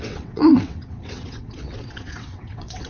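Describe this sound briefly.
Two people biting into and chewing Lay's Layers, airy puffed ring-shaped potato chips, a run of small crisp crunches.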